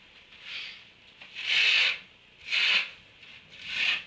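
Repeated rasping, swishing strokes, about one a second, each growing louder than the last.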